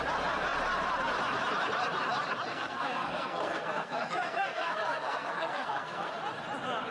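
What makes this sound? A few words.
audience laughter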